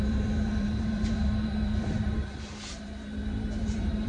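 Steady machine drone of a smoking booth's air filtration unit: a constant hum with a low rumble beneath it that drops away for about a second midway.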